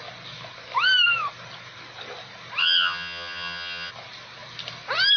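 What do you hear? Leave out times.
Young kittens mewing while suckling at a dog's belly.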